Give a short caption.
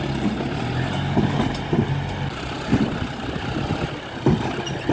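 John Deere tractor's diesel engine running under load as it pulls a heavily loaded soil trailer over rough ground, with several sharp knocks and clunks.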